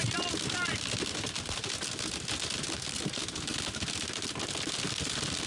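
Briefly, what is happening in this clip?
Heavy rain and hail drumming on the roof and windshield of a moving vehicle: a dense, steady clatter of rapid impacts.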